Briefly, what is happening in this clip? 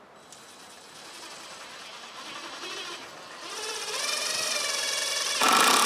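Power driver running a screw into the porch-railing wood: the motor whine builds and rises in pitch.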